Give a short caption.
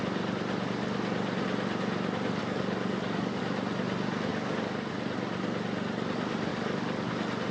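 Heavy diesel engine idling steadily: an even low hum that holds the same speed and level throughout.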